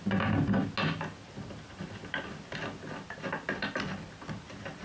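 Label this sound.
barrel bolt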